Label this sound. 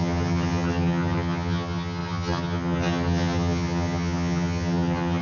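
engine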